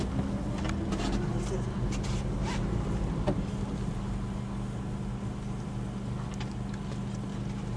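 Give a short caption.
Game-drive vehicle's engine idling with a steady low hum, with a few faint clicks over it.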